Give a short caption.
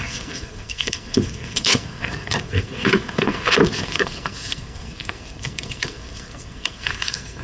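Gorilla Tape being pulled, torn and pressed along the fabric edge of a tailgate awning against a car's body.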